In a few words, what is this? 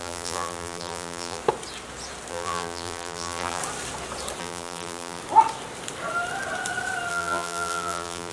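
rooster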